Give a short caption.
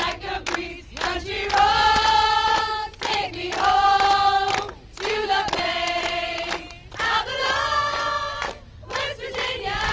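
A group of mostly young women singing together, with hand claps, in short held phrases broken by brief pauses.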